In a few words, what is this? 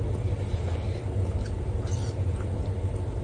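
slurping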